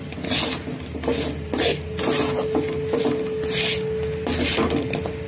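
A spatula stirring and scraping fried banana pieces through thick jaggery syrup around an aluminium kadai, in repeated scraping strokes roughly once a second over a steady hum.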